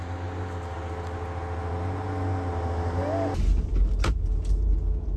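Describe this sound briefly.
Jeep engine working under load on a snowy hill climb, its pitch wavering as it slowly gets louder.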